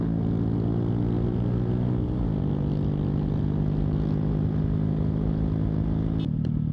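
Honda motorcycle's single-cylinder engine running steadily while riding, over the rush of wind and road noise. Its pitch drops once, about two and a half seconds in. Near the end a sharp click is followed by a rougher, lower engine sound.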